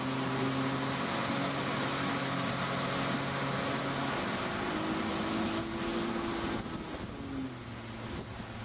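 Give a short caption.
Motorboat engine running steadily at towing speed, with water rushing past the hull and wind on the microphone.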